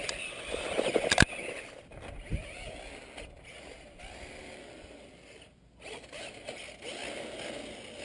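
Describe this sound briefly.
Tamiya Subaru Brat electric RC truck driving over loose dirt: its motor and gears whine, rising in pitch as it speeds up and falling away, again and again. Sharp knocks come from bumps and landings.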